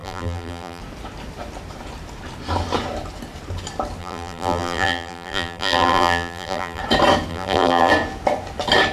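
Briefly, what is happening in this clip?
A German Shepherd–Chow Chow mix dog eating raw food from a glass bowl. His teeth and muzzle knock and clink against the glass in an irregular run of sharp clinks, a few of them louder.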